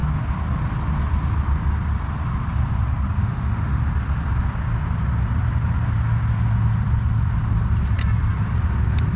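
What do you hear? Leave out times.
Loud, steady low rumble with a hiss above it.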